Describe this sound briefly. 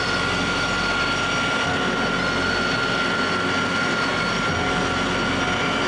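Jet airliner in flight, its engines running with a dense, steady rush and a steady high whine.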